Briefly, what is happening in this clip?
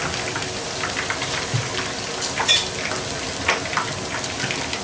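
Shrimp tempura deep-frying in a shallow pan of hot oil: a steady sizzle.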